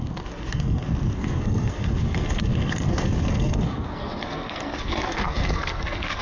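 Wind buffeting the action camera's microphone as a mountain bike rolls fast over rough, cracked concrete, with tyre rumble and scattered clicks and rattles from the bike. The rumble is strongest between about a half and three and a half seconds in, then eases to a steadier level.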